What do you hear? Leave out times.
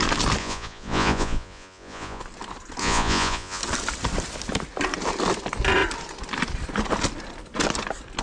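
Mountain bike rolling down a loose, rocky trail: tyres crunching and clattering over stones, with constant irregular knocks and rattles from the bike.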